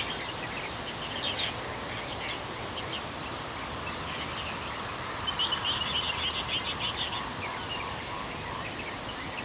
Birds sound, In the morning
Zoom H2n MS+XY